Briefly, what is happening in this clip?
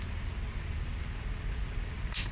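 A few light, sharp taps and clicks of a hand tool and small die-cut paper pieces against a glass cutting mat.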